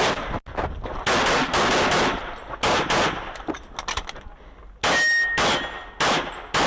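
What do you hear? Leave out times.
Rapid strings of handgun shots fired through a USPSA course of fire, with short pauses between bursts.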